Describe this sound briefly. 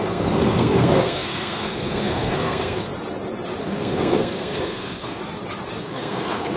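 Loaded JNA ballast wagons of a freight engineering train rolling past on jointed track, wheels rumbling and clattering with a thin, high-pitched squeal from the wheels.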